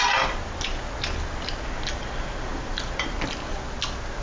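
Pork cooking on an electric griddle and being handled with metal tongs: a short loud scrape or clatter of the tongs on the grill just after the start, then scattered small ticks and pops.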